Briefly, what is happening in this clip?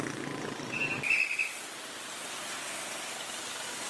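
Road traffic: motor vehicle engines running as motorbikes and a truck pass close by.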